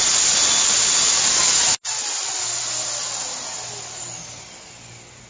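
Corded electric drill spinning an engine valve at full speed: a loud, steady high whine with hiss. About one and a half seconds in it cuts off and the motor winds down, its whine falling in pitch and fading.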